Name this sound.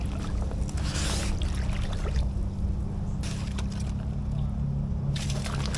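wading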